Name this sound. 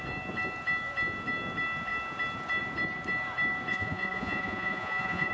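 crossing bell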